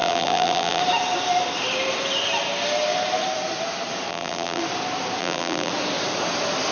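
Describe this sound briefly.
Keihan 9000-series VVVF electric train pulling away.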